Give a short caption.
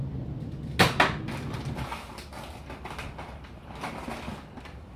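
A few sharp plastic clicks and knocks from a Nerf foam-dart blaster being handled and loaded.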